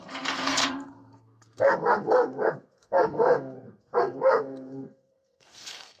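Dog barking in three quick runs of short barks, about nine in all, after a rough noisy burst about half a second in.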